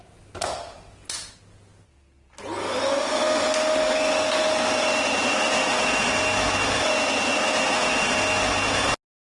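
Two sharp clicks at the wall socket as the mains plug goes in, then the Dyson DC24 upright vacuum cleaner's motor starts about two and a half seconds in and spins up to steady running with a steady whine, its reset brush bar being tested. The sound cuts off suddenly near the end.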